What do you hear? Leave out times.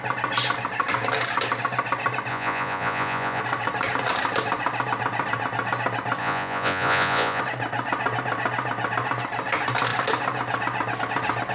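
Electric hopper-fed automatic cigarette-filling machine running, its 12-volt motor driving the filling spoon as tube after tube is filled.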